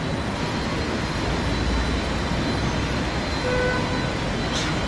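Steady city street noise: traffic rumble and general urban hubbub. A brief hiss comes near the end.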